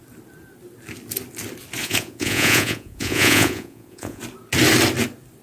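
Hands rubbing and brushing over a cloth-covered work surface and a laid-out coral bead netting, three loud swishing rubs in the middle with fainter rustles before them.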